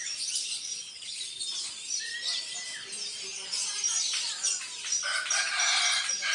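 Many caged songbirds chirping and whistling all at once, with a clear whistled note about two seconds in. About five seconds in, a louder call lasting about a second and a half stands out above them: a rooster crowing.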